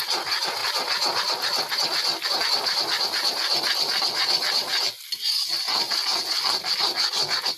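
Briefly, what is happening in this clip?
Eggs sizzling in hot oil in an iron kadhai.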